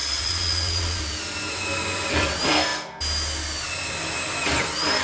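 Cordless drill boring quarter-inch holes through the sheet-steel wall of a 55-gallon drum: two runs of drilling with a brief stop about three seconds in, over a high whine that dips and rises in pitch.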